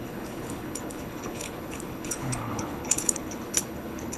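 Light metal-on-metal clicks and clinks as steel Mosin Nagant bolt and trigger parts are handled and fitted together by hand. A few faint ticks come first, then a quick run of three clicks about three seconds in and a sharper one just after.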